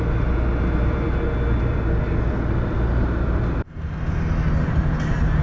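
Steady road and engine noise inside a moving car's cabin, cut off for an instant about three and a half seconds in, then resuming.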